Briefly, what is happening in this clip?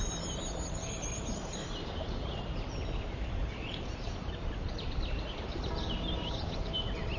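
Outdoor garden ambience: small birds chirping, with a few quick trills, over a steady background hiss.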